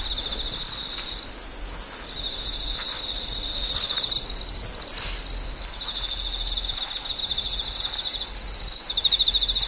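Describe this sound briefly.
Night chorus of crickets and other insects: a steady high trill with a rapid pulsing chirp layered above it, over a low steady rumble.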